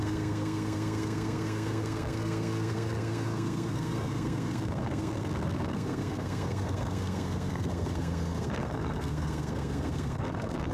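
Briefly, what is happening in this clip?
Street motorcycle engine running under way.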